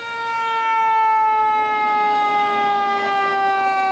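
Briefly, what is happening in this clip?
Fire truck siren winding down in one long, slowly falling tone.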